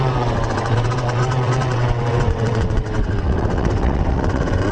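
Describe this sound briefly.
Motocross bike engine heard close from the bike itself, revving up and down as it is ridden around a dirt track.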